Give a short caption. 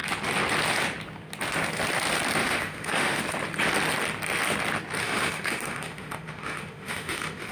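Clear plastic packaging crinkling and rustling as it is handled and cut open with scissors, with scattered sharp snips and taps.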